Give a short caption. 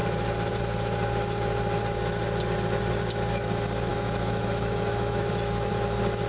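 Bobcat 2410 loader engine idling steadily, heard from the operator's cab.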